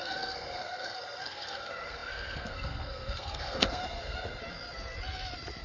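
Scale RC crawler truck's electric motor and gearbox whining steadily, the pitch wavering a little with the throttle as it crawls over rocks. A sharp knock comes about three and a half seconds in.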